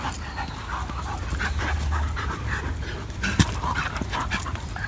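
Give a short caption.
Two dogs, a Shiba Inu and a curly-coated poodle-type dog, play-fighting on grass: panting and scuffling throughout.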